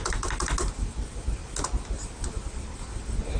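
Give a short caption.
Clicks of a computer mouse and keyboard at the desk.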